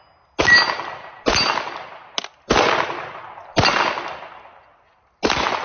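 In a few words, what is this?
pistol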